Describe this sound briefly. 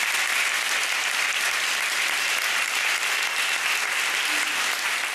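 Audience applauding.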